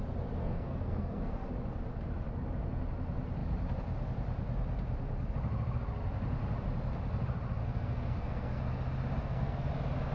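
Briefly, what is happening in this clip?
Kawasaki Versys 650 parallel-twin engine running steadily while the motorcycle rides through traffic, with heavy wind rumble on the camera microphone.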